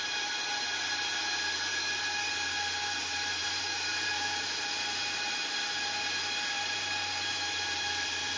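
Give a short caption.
Cooling fans in an open telecom equipment cabinet running: a steady, loud whir with several high, even whining tones over a low hum.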